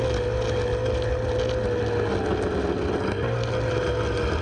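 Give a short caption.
Corded electric rotary lawnmower running while cutting grass: a steady motor hum with a whine that wobbles slightly in pitch.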